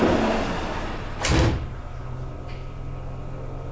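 Sliding doors of a Seibu 6000 series commuter train closing with one thud about one and a half seconds in, heard from inside the car. After the thud the platform noise is shut out, leaving a low steady hum, and a light click follows about a second later.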